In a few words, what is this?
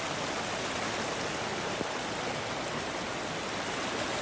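flowing water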